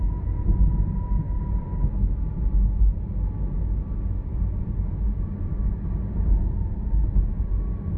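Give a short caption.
Steady road and engine rumble heard inside a car cabin at highway speed on a concrete toll road.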